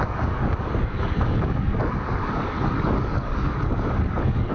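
Wind buffeting the microphone of a camera riding a fast-moving electric scooter: a loud, steady, low rushing rumble.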